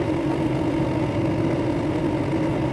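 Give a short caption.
Drill press running steadily with a small sanding drum in its chuck, sanding out the inside of a dark-wood and brass ring blank; an even, unbroken motor hum.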